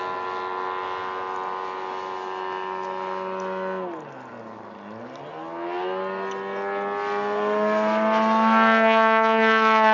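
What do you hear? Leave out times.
DLE-222 two-stroke gas engine of a giant-scale RC Yak 54 running at high power in flight.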